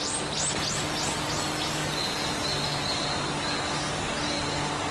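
Outdoor animal calls: a run of quick high notes, each sliding downward, about three a second and fading over the first two seconds, then a string of short level notes. A low hum comes and goes underneath.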